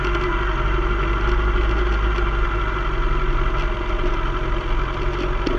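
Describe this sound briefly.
Yamaha sport bike's inline-four engine slowing on the overrun.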